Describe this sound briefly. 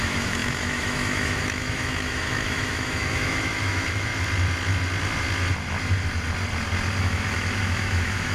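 Briggs & Stratton Animal single-cylinder four-stroke kart engine running at race speed, heard onboard. Its pitch sags and climbs back several times as the kart slows for corners and accelerates out of them.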